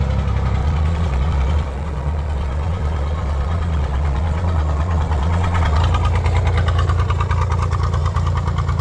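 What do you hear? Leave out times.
Tractor engine running steadily under load while driving a trailed air-blast orchard sprayer (atomizer), whose fan blast and spray add a constant rushing. The sound shifts abruptly a few times as the tractor is heard from different distances.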